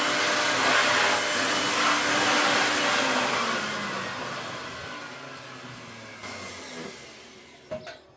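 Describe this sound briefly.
Handheld electric blower running flat out, blasting crumbled plaster and dust off timber roof beams, a steady rushing whine.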